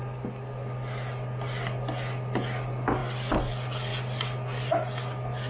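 A hand smoothing and pressing a sheet of card stock down onto a sticky hold-down mat: soft paper rubbing and scraping, with a few sharper rubs or taps about halfway through and near the end, over a steady low hum.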